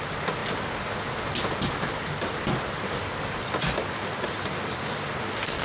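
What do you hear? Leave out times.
Small handling noises: scattered clicks, taps and rustles of objects being picked up and set down on a wooden table.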